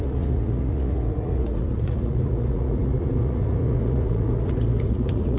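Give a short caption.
Mini Cooper R56 engine and de-catted exhaust heard from inside the cabin on the move: the revs climb, drop at each gear change and climb again, several times, over a steady road rumble.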